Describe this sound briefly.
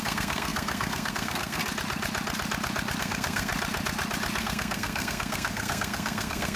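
Single-cylinder Yanmar diesel engine of a Quick G1000 two-wheel hand tractor running steadily under load with a fast, even beat as it pulls a plough through deep, flooded paddy mud.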